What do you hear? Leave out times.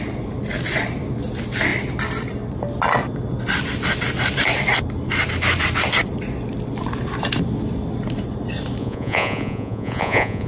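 Kitchen knife cutting a bell pepper and an onion on a wooden cutting board: irregular knocks of the blade through the vegetable onto the board.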